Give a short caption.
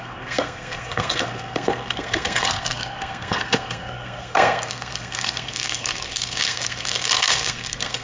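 Plastic wrapping crinkling and tearing as a sealed box of football trading cards is opened, with scattered sharp crackles from handling the packaging and cards.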